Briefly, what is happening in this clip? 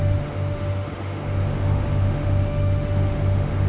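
A river cruise boat's engine running, heard on board.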